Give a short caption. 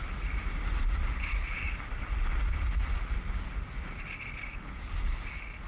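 Wind buffeting the microphone during a downhill run, with a steady hiss and scrape of edges sliding over groomed, packed snow that swells and fades with the turns.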